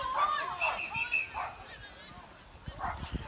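A dog yapping in short high yelps, then a referee's whistle blown once, a steady shrill tone lasting about a second.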